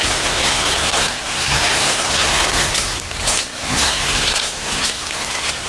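Footsteps squelching on wet, muddy ground, with a steady outdoor hiss beneath and a few faint knocks.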